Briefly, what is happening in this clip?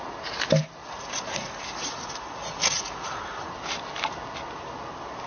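Scattered metal clicks and scrapes from a Copeland refrigeration compressor's motor rotor and crankshaft being turned over by hand.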